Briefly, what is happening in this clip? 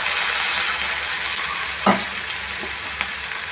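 Onion and rice-flour fritter batter deep-frying in hot oil, a steady sizzling hiss with light pops.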